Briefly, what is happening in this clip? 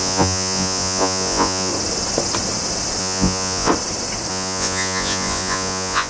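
Steady high-pitched chorus of insects chirring outdoors.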